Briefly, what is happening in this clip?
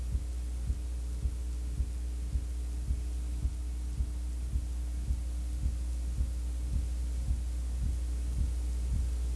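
Steady low electrical hum with a faint higher tone and a soft, evenly repeating pulse, with no game or crowd sound.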